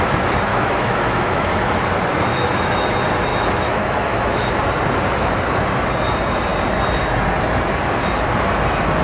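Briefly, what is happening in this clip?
O scale model freight train, an MTH RS-3 diesel locomotive hauling a long string of cars on MTH ScaleTrax track, running past: a steady rolling rumble of wheels and cars on the track with faint thin squeals.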